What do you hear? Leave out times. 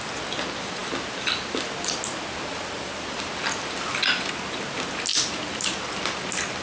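Close-miked eating sounds of a person eating rice and fish curry by hand: irregular wet clicks and smacks of chewing and of fingers working the rice.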